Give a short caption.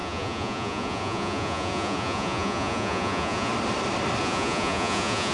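Electric metro trains at a station platform.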